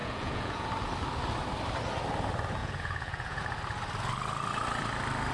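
Wind rumbling over the camera microphone on a moving motor scooter, with the scooter's engine running underneath.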